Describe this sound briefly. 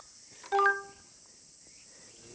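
A putter tapping a golf ball in from close to the hole.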